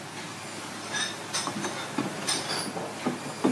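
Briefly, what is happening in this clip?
A large kitchen knife cutting through a live lobster's shell on a wooden chopping board: scattered knocks, cracks and clinks.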